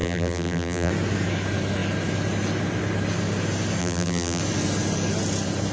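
Small plane's piston engine and propeller droning steadily in flight, heard from inside the cabin; a loud, even, low drone that holds its pitch throughout.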